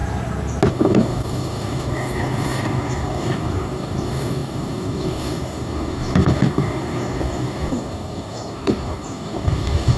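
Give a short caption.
Several sharp knocks over a background of faint bird chirps and chickens.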